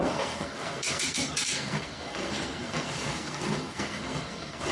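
Handling noise of a boxed heat recovery ventilator being shifted in its cardboard carton: a knock just after the start, a quick run of scratchy scrapes and crinkles about a second in, quieter rubbing, and another knock near the end.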